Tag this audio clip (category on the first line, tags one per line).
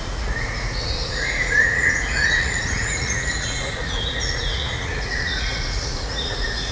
Soundscapes > Nature
alice-holt-forest
artistic-intervention
data-to-sound
Dendrophone
field-recording
natural-soundscape
phenological-recording
raspberry-pi
sound-installation
soundscape
weather-data